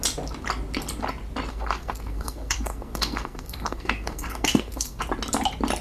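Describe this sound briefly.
Close-miked wet sucking and slurping of soft jelly from a small bear-shaped jelly, a dense, irregular run of sticky mouth clicks and smacks, a few much sharper than the rest.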